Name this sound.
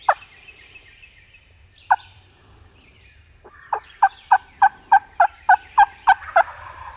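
turkey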